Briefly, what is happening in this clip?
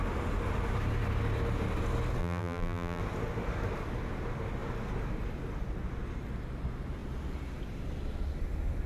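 City road traffic.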